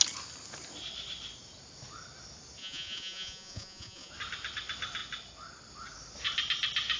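Insect chirping in short, rapidly pulsed high trills, four bursts a second or so apart, with a few short rising calls between them. A brief sharp knock right at the start is the loudest sound.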